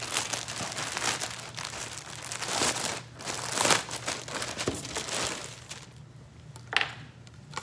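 Packaging crinkling and rustling as clothing is handled, dense for about six seconds, then dying down to a few light ticks and one sharp click about seven seconds in.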